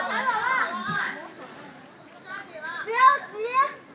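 Onlookers' voices calling out over one another, with a dense cluster of overlapping voices in the first second and a few short rising shouts near the end.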